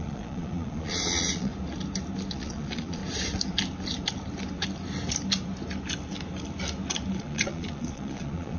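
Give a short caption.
Spaghetti with egg being stir-fried in a pan and tossed with wooden chopsticks.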